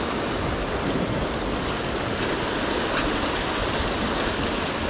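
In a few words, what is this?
ocean waves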